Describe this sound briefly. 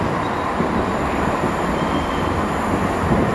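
Diesel multiple unit train approaching and running into the platform.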